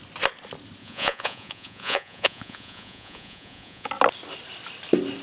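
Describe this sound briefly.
Knife chopping on a wooden board.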